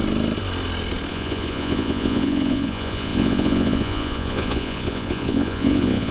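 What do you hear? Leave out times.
Off-road dirt bike engine ridden hard on a wooded hare scramble trail, its pitch rising and falling as the throttle is worked.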